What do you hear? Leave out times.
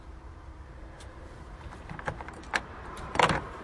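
Metal hand tools clinking and rattling as they are handled.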